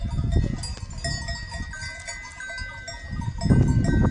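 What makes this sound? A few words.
cowbell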